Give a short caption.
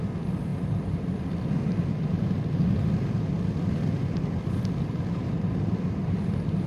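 Steady low rumble of a vehicle driving on the road, heard from inside its cabin.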